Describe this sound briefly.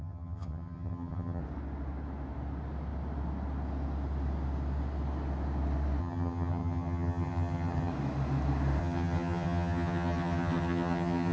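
Road traffic on a city street: cars and larger vehicles driving by.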